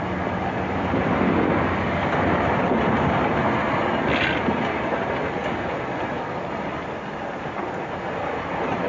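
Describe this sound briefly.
Vintage tramcar running past on its rails.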